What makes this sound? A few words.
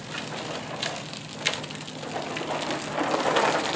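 camera handling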